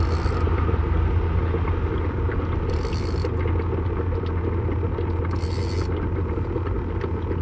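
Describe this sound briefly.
Steady low hum of a battery-powered bubbler aerating a minnow bucket, with road traffic noise slowly easing off.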